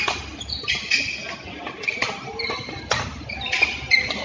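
Doubles badminton rally: rackets striking the shuttlecock with sharp hits every second or so, and sports shoes squeaking on the court mat between them.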